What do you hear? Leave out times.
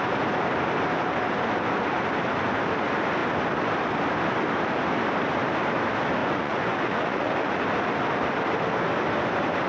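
Shallow river rushing over rocks in small rapids: a steady, even rush of water.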